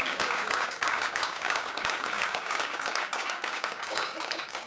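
Audience applauding: many hands clapping together, dense and steady.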